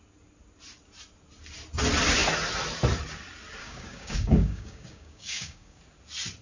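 Objects being handled and set down: a rustle of about a second and a half, a couple of dull knocks, then two short scrapes.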